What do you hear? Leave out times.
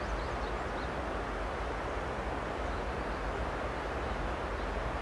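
Steady rural outdoor background hiss with a few short, high bird chirps.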